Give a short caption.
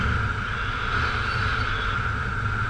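Honda CRF250L's single-cylinder four-stroke engine running steadily while the bike rides a dirt road, with a constant low wind rumble on the camera microphone.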